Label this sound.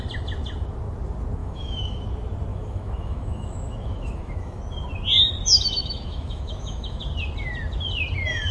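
songbird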